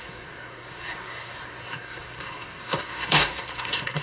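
A cardboard collector-doll box being handled: quiet for about three seconds, then a sharp knock from the box, followed by light crinkling as a plastic sleeve is pulled out of it.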